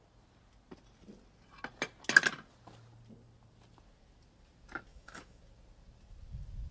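Sharp metallic clinks and knocks of steel crucible tongs and a crucible being handled after pouring molten aluminum. The loudest cluster comes about two seconds in, with a couple more clinks a few seconds later and a low rumble building near the end.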